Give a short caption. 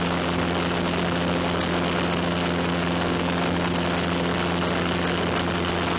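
Cessna 172's piston engine and propeller running steadily in flight, heard from inside the cabin: a constant hum of several pitches under a loud rush of wind.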